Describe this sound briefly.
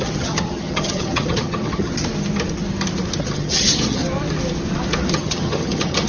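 Metal clicking as a T-handle socket wrench turns the rear brake rod's adjusting nut off a motorcycle's rear brake arm.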